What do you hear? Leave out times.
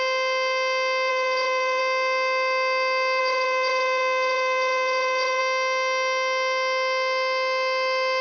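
American Signal Corporation Tempest T-121 outdoor warning siren sounding its steady alert tone for a test.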